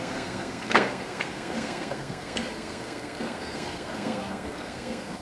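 Outdoor neighbourhood ambience: a steady background hiss with faint distant sounds, broken by one sharp knock about a second in and a couple of smaller ticks.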